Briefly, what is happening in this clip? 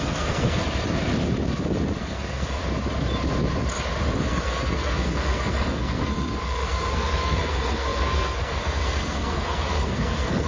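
A string of diesel freight locomotives, CSX units with three EMD GP-series among them, passing steadily with their engines running, over a heavy low rumble of wind on the microphone in the rain.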